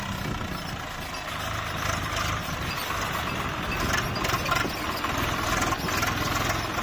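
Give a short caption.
Tractor diesel engine running under load.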